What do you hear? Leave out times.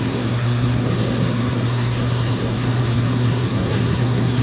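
Aquarium equipment running: a steady low pump hum under an even wash of moving, bubbling water, with a few faint clicks.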